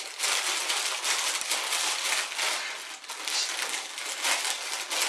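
Plastic bag of crisps crinkling and rustling in a hand, in a quick irregular string of crackles, as crisps are taken out and eaten.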